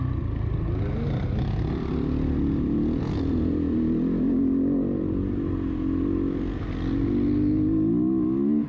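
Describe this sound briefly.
Off-road dirt bike engine running under way on a dirt trail, its revs climbing and falling again and again with the throttle.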